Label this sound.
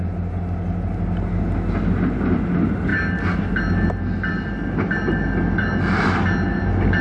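freight train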